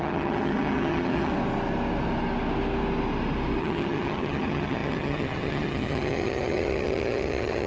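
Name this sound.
road roller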